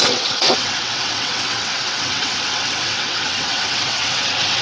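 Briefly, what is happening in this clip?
Vegetable stir-fry sizzling steadily in a pan.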